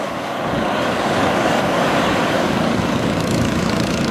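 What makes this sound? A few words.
outboard motor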